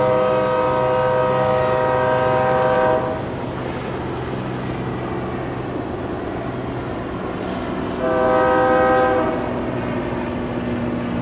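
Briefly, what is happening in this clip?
Union Pacific diesel freight locomotive sounding its multi-note air horn in four blasts.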